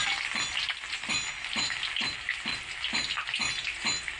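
Hot cooking oil sizzling in a steel kadhai, with irregular sharp crackles and pops, and a short metallic clink at the very start.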